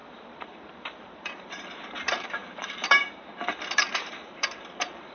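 Chain-link fence rattling and clinking as someone climbs over it. After a quiet first second and a half, there is an uneven run of sharp metallic clicks and knocks, some of them ringing briefly.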